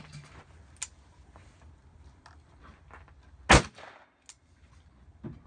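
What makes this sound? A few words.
revolver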